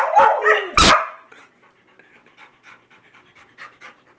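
Pet dogs, a vizsla and a weimaraner, barking on the 'speak' command: about four loud, sharp barks in quick succession in the first second, then steady panting.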